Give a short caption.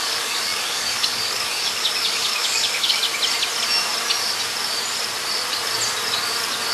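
Graphite pencil scratching on paper in quick, short strokes that come in bursts, as lashes and shading are hatched in around a drawn eye. Under it runs a steady, high, rapidly pulsing tone.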